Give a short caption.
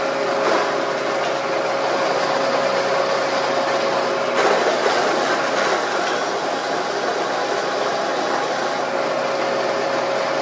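Belt-driven semi-automatic wood drilling machine running steadily while its bit bores into a timber for a door frame.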